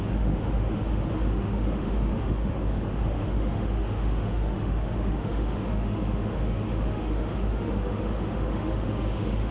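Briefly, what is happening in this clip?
A ferry's engine running steadily, a low drone with a fast, even throb, over the rush of churning wake water and some wind on the microphone.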